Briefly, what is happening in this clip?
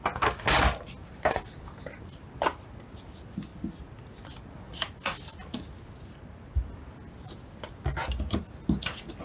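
Paper being torn along a ruler's edge.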